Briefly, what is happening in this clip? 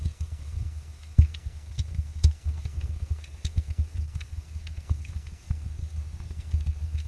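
Hand work on an ATV's wiring harness: small plastic clicks and taps of connectors and wires.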